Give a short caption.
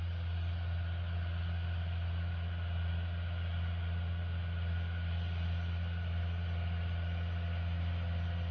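Crop sprayer's engine running steadily under load, a constant low drone with no change in pitch.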